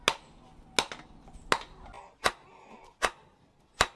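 Hand-forging blows of a hammer on a glowing hot steel knife blank over a post anvil: six sharp strikes, evenly paced about three-quarters of a second apart.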